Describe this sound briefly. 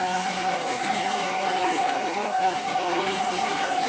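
Economy-class passenger coaches rolling past close by, their wheels clacking over the rail joints. A steady high warning tone from the level-crossing signal sounds throughout.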